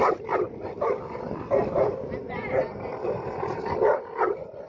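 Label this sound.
dog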